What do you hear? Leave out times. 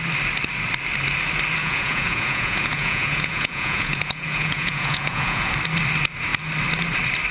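Kawasaki Ninja sport bike's engine running as it rides along, its low note stepping up and down a little with the throttle, under a steady rush of wind and wet-road noise.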